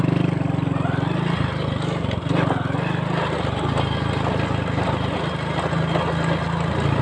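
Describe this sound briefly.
Small motorcycle engine running continuously while riding along a dirt track, its note shifting a little with speed.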